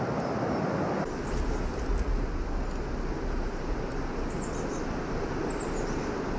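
Steady rushing outdoor noise with a low rumble of wind on the microphone, which grows stronger about one and a half seconds in. A few faint, short, high bird chirps sound around four and a half to five and a half seconds in.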